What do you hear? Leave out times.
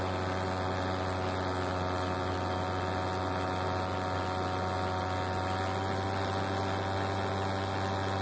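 Paramotor engine and propeller running steadily at cruise in flight, with a deep drone and a stack of higher tones.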